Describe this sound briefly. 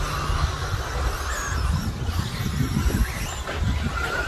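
Electric RC stadium trucks with 13.5-turn brushless motors racing on a dirt track.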